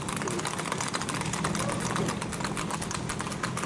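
Hooves of gaited horses singlefooting on a paved road: a fast, even clatter of hoofbeats over a steady low engine hum.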